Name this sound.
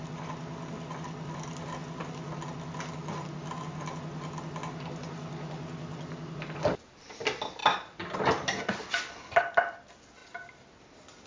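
hum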